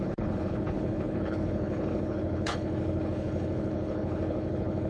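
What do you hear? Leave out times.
Train cab at a standstill.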